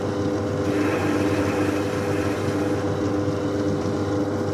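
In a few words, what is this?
lathe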